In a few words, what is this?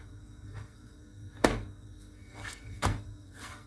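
hand patting bread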